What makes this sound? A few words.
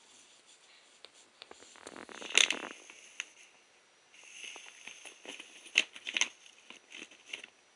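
plastic bag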